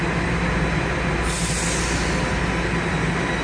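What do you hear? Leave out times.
Bombardier Toronto Rocket subway train pulling out of an underground station.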